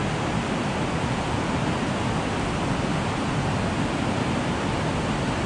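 Whitewater rushing steadily through turbulent rapids below a concrete dam.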